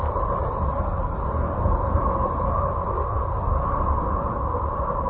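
Sonification presented as the sound of Uranus: radio and plasma-wave emissions from the planet's magnetic field, recorded by a spacecraft and turned into audio. It is a steady rumbling, hissing drone with a hum running through it.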